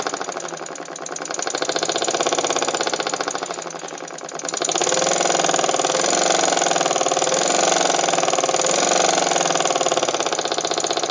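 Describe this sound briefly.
Small single-cylinder oscillating model steam engine running on compressed air, with a fast, even beat of puffs and clatter.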